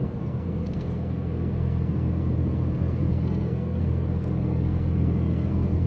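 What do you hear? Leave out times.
Steady low rumble of a bus's engine and tyres heard from inside the passenger cabin while driving through a road tunnel.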